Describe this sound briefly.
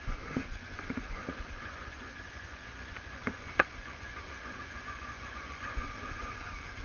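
Honda CBF500 parallel-twin motorcycle ridden at low speed, heard muffled through a helmet-mounted action camera's case.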